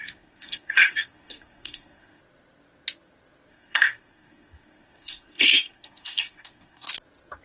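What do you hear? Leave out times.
Close-miked ASMR eating: crisp bites and chewing of hard molded pink candy shapes.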